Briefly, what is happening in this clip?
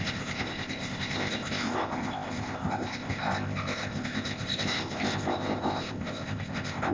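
Tata Hitachi crawler excavator's diesel engine running steadily under load while its bucket scoops crushed stone, with gravel and rock clattering throughout.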